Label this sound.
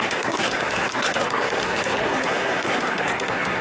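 camera strap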